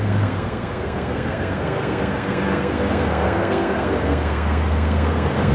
Pl. des Vosges, Paris, France - AMB PARIS EVENING PLACE DES VOSGES MS SCHOEPS MATRICED
This is a recording of the famous 'Place des Vosges' located in the 3th district in Paris. I used Schoeps MS microphones (CMC5 - MK4 - MK8) and a Sound Devices Mixpre6.